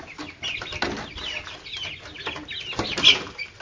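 Month-old chicks peeping over and over, short high calls several a second, with one louder burst about three seconds in.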